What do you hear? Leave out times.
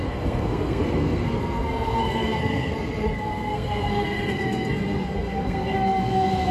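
Great Northern Class 387 Electrostar electric multiple unit running past along the platform, with wheel-on-rail rumble. Over the rumble its traction motors whine in a tone that slowly falls in pitch, with a steadier higher whine above it.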